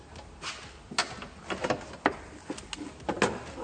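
Scattered clicks and knocks as a replacement window regulator and its motor are worked through the opening into the rear door of a BMW 325xi, the parts bumping against the door's sheet metal. The sharpest knocks come about a second in, at about two seconds and near three and a half seconds.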